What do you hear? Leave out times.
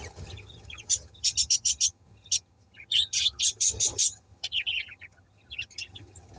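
Budgerigars chirping in quick high-pitched trains again and again.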